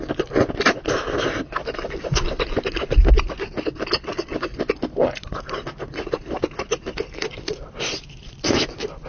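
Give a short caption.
Close-up eating sounds: chewing and crunching on pieces of crab, with a steady run of wet clicks and crackles.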